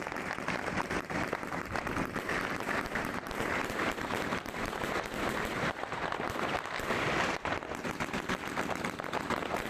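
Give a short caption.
Many fireworks and firecrackers going off at once: a dense, unbroken crackle of overlapping bangs and pops.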